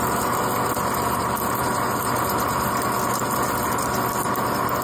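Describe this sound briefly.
A drill bit in a machine spindle running and cutting holes into a solid aluminum bus bar, a steady mechanical whine with a low hum.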